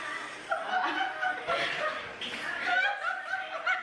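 Several women laughing together, bursts of chuckling and giggling that start about half a second in.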